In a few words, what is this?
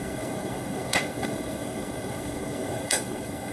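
vape tank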